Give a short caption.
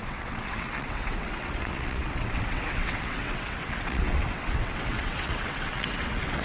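Wind buffeting the microphone over the steady rush of a flooded river.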